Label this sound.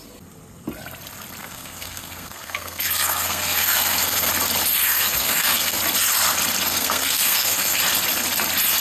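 pouring water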